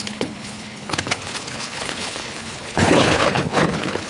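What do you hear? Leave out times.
Blocks of gym chalk crushed and crumbled by hand over a pile of chalk chunks and powder: a run of crisp crunches and crackles.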